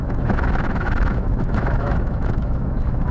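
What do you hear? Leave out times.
Steady low rumble of a car driving along a city street, engine and tyre noise as picked up by a dashcam mounted in the car.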